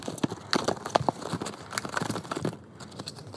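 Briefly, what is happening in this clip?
Crinkling and rustling of Wrigley's 5 gum packs and their foil-wrapped gum sticks being handled, with many small sharp crackles and clicks.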